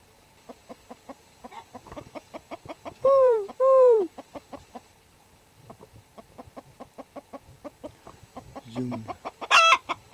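Chickens clucking, a quick run of short clucks that grows busier, broken by two loud drawn-out squawks about three seconds in and a sharp, high squawk about nine and a half seconds in.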